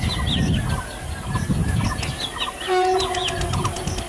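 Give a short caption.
Small birds chirping over quiet rural ambience.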